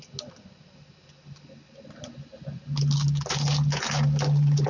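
Plastic packaging crinkling and rustling as it is handled: a few faint clicks, then from about three seconds in a dense run of loud crackling bursts, sharpest near the end.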